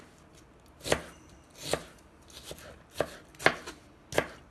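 Chef's knife slicing a red onion into long strips on a plastic cutting mat: about eight separate cuts at an uneven pace, each ending in a sharp knock of the blade on the board.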